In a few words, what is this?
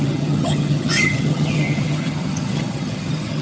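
macaque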